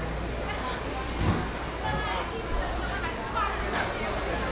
霧峰公有零售市場, Taichung City - traditional market
traditional market, traffic sound, vendors peddling, Binaural recordings, Sony PCM D100+ Soundman OKM II
Taichung City, Taiwan, 19 September 2017, ~10:00